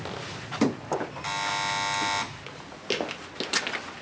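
An electric doorbell buzzer sounds once, a steady harsh buzz lasting about a second, about halfway through.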